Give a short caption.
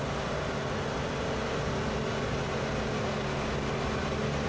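Diesel bus and truck engines passing on the road.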